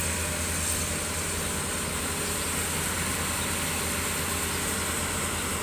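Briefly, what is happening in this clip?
Hitachi ZX200 excavator's diesel engine running steadily, a constant low drone with no changes in pitch or load.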